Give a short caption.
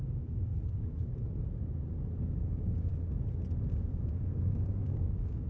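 Car cabin noise while driving: a steady low rumble of engine and tyres on the road, heard from inside the car.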